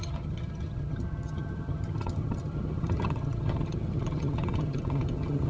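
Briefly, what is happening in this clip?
Ford pickup truck's engine and road rumble heard from inside the cab while driving, with a few scattered knocks.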